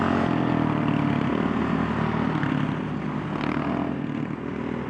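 Small off-road vehicle engines running, a steady buzzing drone that drops a little in level near the end.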